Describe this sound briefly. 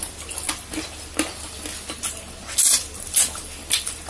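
Eating by hand: wet chewing and lip smacks, with fingers squishing curry and rice on plates. A scattered series of short, sharp smacks.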